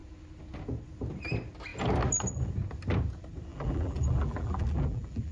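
Old wooden sliding door of a traditional Japanese house scraping and rattling along its track as it is pushed open in several rough, uneven movements, with a sharp knock about two and a half seconds in.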